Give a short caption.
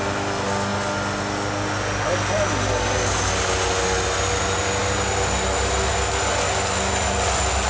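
Approaching EMD SD70MAC diesel-electric locomotive: its 16-cylinder two-stroke diesel engine rumbles louder as it draws near.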